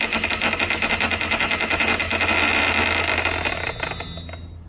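Motor of a home-built resin-print wash station running the clean alcohol bath, a rapid even pulsing of about eight beats a second over a steady hum. It fades and stops about four and a half seconds in as the timed wash cycle ends.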